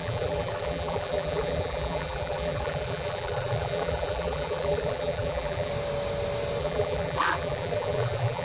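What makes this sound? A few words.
background noise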